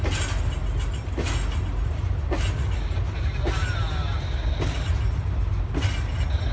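Intermodal freight train rolling past, its wheels clicking over rail joints about once a second over a steady low rumble. A faint high squeal comes in around the middle.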